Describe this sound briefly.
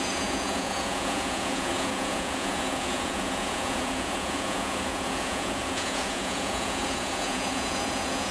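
Frecciarossa ETR 500 high-speed electric train rolling slowly over the station tracks with a steady hum.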